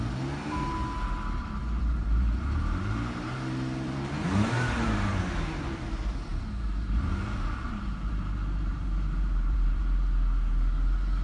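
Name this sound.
car engine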